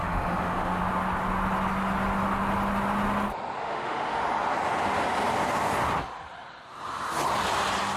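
Audi Q8 TFSI e plug-in hybrid SUV driving: a steady hum whose tone creeps slowly upward for the first few seconds. Then the car approaches and passes with a swelling rush of tyre and road noise that cuts off suddenly, followed by a second quick pass-by near the end.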